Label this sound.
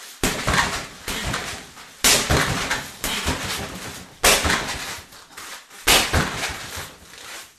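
punching bag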